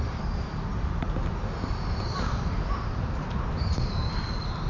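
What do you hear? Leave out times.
Birds calling in the background.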